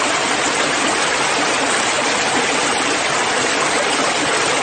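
A shallow stream rushing over rocks, a steady, even rush of water.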